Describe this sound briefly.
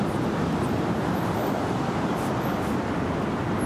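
Steady, even noise of road traffic.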